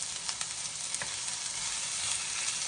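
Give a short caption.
Chopped onion and tomato sizzling in oil in a frying pan, stirred with a wooden spatula that clicks and scrapes against the pan now and then. The aromatics are being sautéed until lightly brown.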